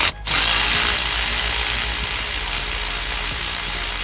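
A power tool gives a short burst, then runs steadily, spinning out the alternator's top 13 mm mounting bolt.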